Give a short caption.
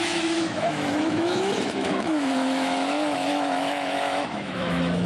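Drift car's engine revving up and down as it slides sideways through a corner, with tyres squealing and scrubbing under a loud hiss of tyre noise.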